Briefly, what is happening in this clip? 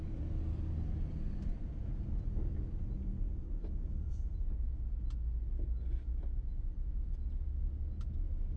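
SANY 6x4 dump truck's diesel engine running, heard from inside the cab, with a few short sharp clicks and knocks.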